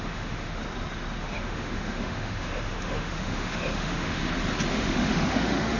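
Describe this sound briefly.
Street traffic.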